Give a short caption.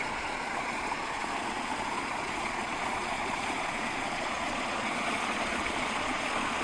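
Water fountain's waterfall running: a steady, unbroken splashing rush of falling water.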